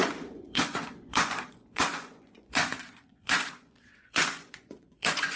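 A VHS cassette's plastic shell being smashed on a carpeted floor with repeated blows, about eight sharp cracks in a row, roughly one every three quarters of a second, as the casing breaks apart.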